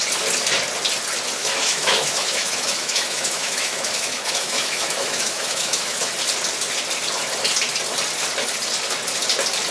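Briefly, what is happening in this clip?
Steady rain falling, a continuous hiss flecked with many separate drop hits.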